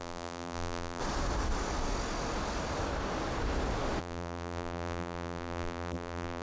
壯圍鄉東港村, Yilan County - In the beach
In the beach, Sound of the waves
Zoom H6 MS+ Rode NT4
26 July 2014, ~13:00